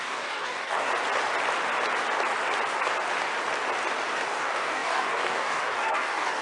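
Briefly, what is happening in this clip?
Congregation applauding.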